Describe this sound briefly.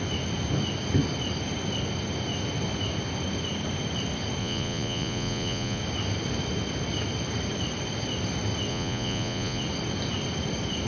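A steady chorus of night crickets, one of them chirping in a regular pulse.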